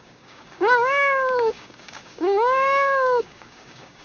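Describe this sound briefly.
Very young kittens meowing.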